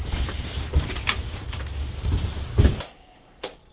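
A few knocks and shuffles of a front door and of someone walking in through it, over a steady low outdoor rumble. About three seconds in this gives way suddenly to quiet room tone with a single faint click.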